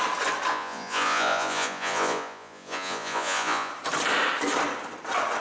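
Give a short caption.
Plastic EVAP vent hose scraping, rustling and knocking against the frame and charcoal canister as it is pushed up through from below, in irregular bursts.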